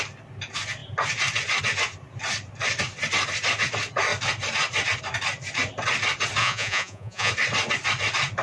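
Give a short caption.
Pestle grinding spice paste in a small cobek mortar.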